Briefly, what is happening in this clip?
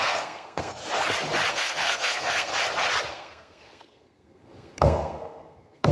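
A flat hand tool scraping through wet paint across a flat painting surface.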